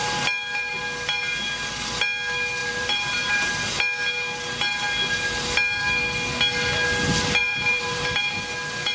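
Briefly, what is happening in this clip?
Atchison, Topeka and Santa Fe #3415, a 1919 Baldwin 4-6-2 Pacific steam locomotive, hissing steam at low speed. Several steady tones run under the hiss, with faint knocks recurring through it.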